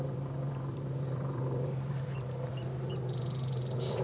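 A small songbird gives several short high chirps in the second half, then a rapid buzzy trill near the end, over a steady low hum.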